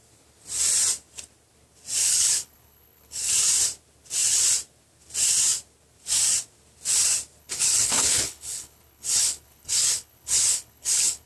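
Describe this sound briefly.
Bristle wave brush stroked through short hair to train 360 waves.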